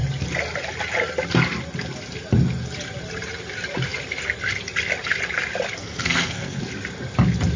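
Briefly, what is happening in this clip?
Tap water running into and splashing in an aluminium pressure cooker pot in a stainless steel sink, with about eight sharp knocks scattered through it as the metal pot is moved about and bumps the sink.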